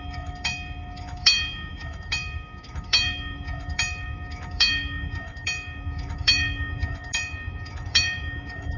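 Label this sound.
crossing bell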